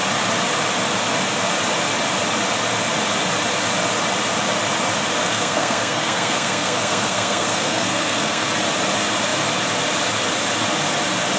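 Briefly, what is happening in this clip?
Steady, even hiss of background noise, with no distinct sounds standing out.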